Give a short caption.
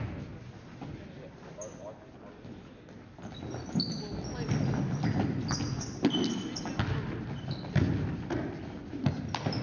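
Basketball game in a gym: a basketball bouncing on the hardwood floor, short high sneaker squeaks, and players' and onlookers' voices calling out, all echoing in the hall.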